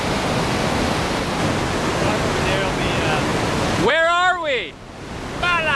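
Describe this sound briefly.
Whitewater rapids below a dam spillway, a steady, dense rushing noise.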